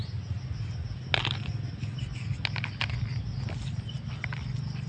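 Hands sprinkling and rubbing coarse salt onto a raw pork cut on a banana leaf: a few light clicks and taps over a steady low background hum.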